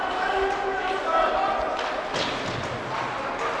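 Ice hockey play in a rink: skates on the ice and sticks and puck knocking now and then, with faint voices of players and spectators.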